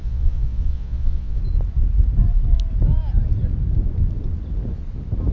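Wind buffeting the camera microphone, a loud, uneven low rumble throughout, with faint distant voices briefly about three seconds in.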